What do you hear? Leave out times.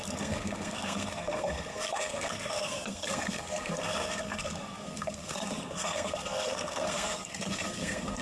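Gill net being hauled by hand into a small outrigger boat: water sloshing against the hull, the wet mesh rustling and dragging over the gunwale, with scattered short knocks.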